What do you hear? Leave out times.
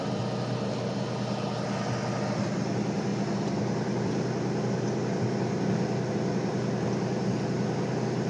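Cirrus SR22's six-cylinder Continental piston engine and propeller running at low taxi power, heard from inside the cockpit as a steady drone.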